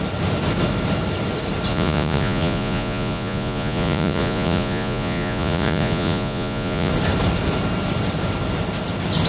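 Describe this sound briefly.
A songbird singing faintly.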